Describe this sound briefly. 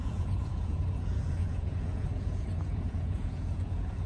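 A running engine.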